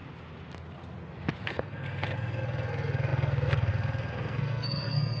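Low engine rumble of a passing motor vehicle swells to a peak and eases off, with a few sharp knocks before it and a brief high squeak near the end.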